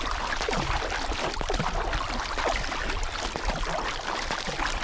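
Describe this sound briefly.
Rushing river water: a steady wash of noise dotted with many small splashes throughout.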